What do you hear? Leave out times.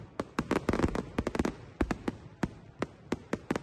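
Aerial fireworks display.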